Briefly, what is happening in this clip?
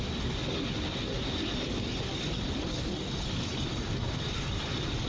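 British Rail Class 25 diesel locomotive D7659 running into the shed yard, its Sulzer diesel engine working steadily under the clatter of the wheels on the rails.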